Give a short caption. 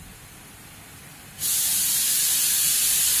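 Gas-oxygen torch flame on a glass bottle mouth threading machine hissing steadily as it heats the glass tube.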